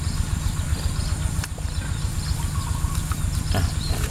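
A small engine running steadily with a low, rhythmic chug. A few faint short calls come through near the end.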